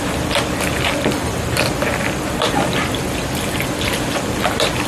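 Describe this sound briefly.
Metal serving tongs clicking and clinking against a ceramic plate and a glass bowl as food is moved and stirred, with soft wet sounds of chilled noodles in broth. There are a handful of sharp clinks.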